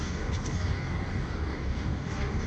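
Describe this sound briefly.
Heavy diesel dump truck's engine running steadily as the truck rolls forward.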